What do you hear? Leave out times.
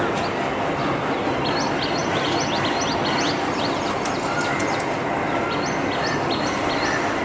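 Small birds chirping.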